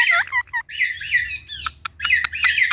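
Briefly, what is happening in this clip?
Indian ringneck parakeets calling in bursts.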